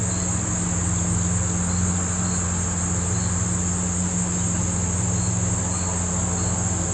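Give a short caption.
Steady high-pitched chorus of crickets trilling without a break, over a steady low hum.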